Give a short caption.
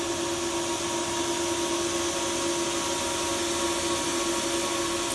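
Steady electrical hum: one strong low tone and a few fainter higher tones over a fan-like hiss.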